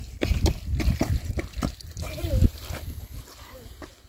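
Water glugging out of a plastic jerrycan in a quick run of uneven gulps, poured into a sand-and-cement mix, tapering off after about two and a half seconds. A short rising-and-falling vocal call sounds over it near the middle.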